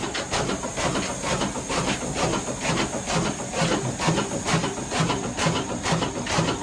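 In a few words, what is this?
diesel engine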